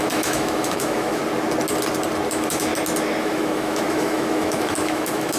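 Typing on a computer keyboard: irregular quick key clicks, some strokes sharper than others, over a faint steady hum.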